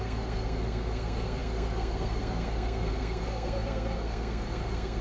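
Hino heavy truck's diesel engine idling with a steady, even low rumble.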